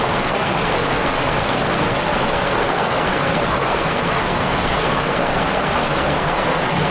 Březinovy sady, Jihlava, Česko - plameňáci v noci
zoo pozdě večer, občas se ozve nějaká šelma, ale hlavně plameňáci nemůžou usnout